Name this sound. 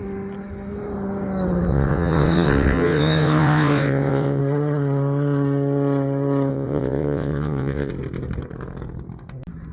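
rally car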